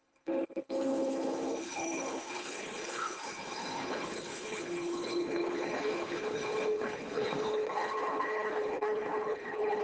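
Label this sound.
train horn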